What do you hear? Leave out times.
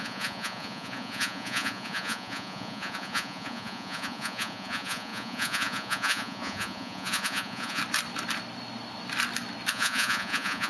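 A 3x3 Rubik's Cube being turned rapidly by hand: fast, irregular clicking and clacking of its plastic layers, in dense flurries with short pauses between them.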